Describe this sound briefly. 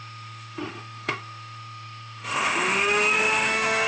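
A few clicks and knocks as a small dry-grinder jar is fitted onto an electric blender base.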